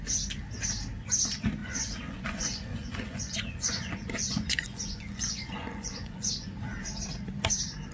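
Indian robin nestlings giving thin, high-pitched begging calls, repeated two or three times a second as they wait to be fed. A single sharp click sounds near the end.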